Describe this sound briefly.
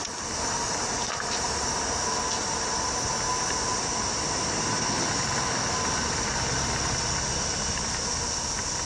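A motor vehicle engine running steadily.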